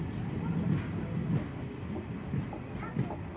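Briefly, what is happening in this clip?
Blue passenger coaches of an Indian Railways train rolling past at close range.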